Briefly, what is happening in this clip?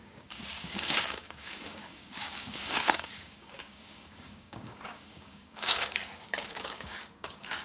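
Handling noises: bursts of rustling.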